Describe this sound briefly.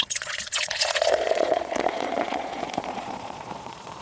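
Beer being poured into a glass.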